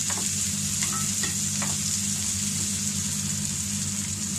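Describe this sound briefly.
Chopped onions sizzling in hot oil in a frying pan, stirred with a metal slotted spoon that scrapes and taps against the pan now and then, over a steady low hum.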